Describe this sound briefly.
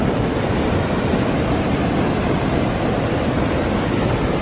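Swift river current rushing through shallow rapids, a loud, steady wash of water.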